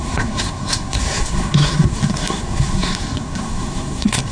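Gloved hands handling clear plastic card holders and cased trading cards on a table: scattered light clicks, taps and plastic rustling, with a sharper click just under half a second in.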